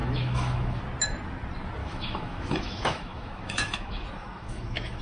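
Glasses and tableware clinking on a restaurant table: a handful of light clinks, two of them ringing briefly, over a steady low hum.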